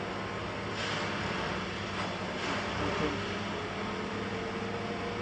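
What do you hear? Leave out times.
Diesel engines of track-maintenance machines, a tamper and a road-rail excavator, running steadily.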